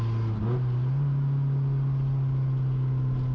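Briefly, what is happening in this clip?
Turbocharged 1.8-litre four-cylinder engine of a Mk2 Golf GTI with a 76 mm exhaust, heard while driving. The revs sink slowly.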